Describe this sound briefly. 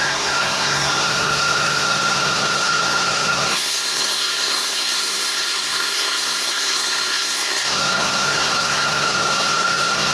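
A MIG welding arc from a Miller Multimatic 215 running 0.030 wire with 75/25 argon-CO2 gas, making a continuous noisy crackle as beads are laid.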